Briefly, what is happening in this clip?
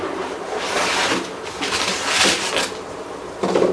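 Packaging and a fabric carrying bag being handled and unwrapped: irregular rustling with scattered light knocks and clicks.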